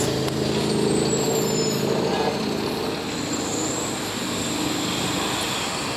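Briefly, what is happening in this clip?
Nova Bus LFSA articulated city bus pulling away and passing.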